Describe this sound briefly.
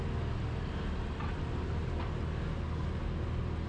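Motorcycle engine running steadily under way, with wind and road noise on the microphone.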